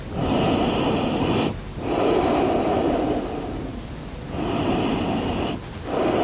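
A woman breathing slowly and faintly in and out, about four breaths, each a second or more long with short pauses between them.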